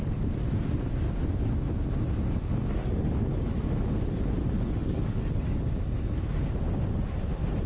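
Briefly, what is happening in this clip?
A motorcycle being ridden along a road: the engine runs steadily under a constant low rush of wind buffeting the microphone.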